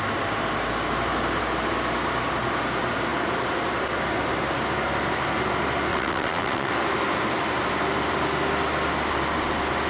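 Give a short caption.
Boeing 787-8 airliner being pushed back by a towing tractor: steady jet-aircraft and tug engine noise with a low hum.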